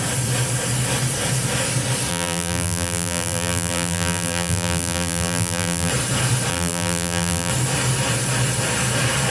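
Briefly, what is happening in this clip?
Oxy-fuel gas welding torch flame burning with a steady hiss while heating a steel pipe joint.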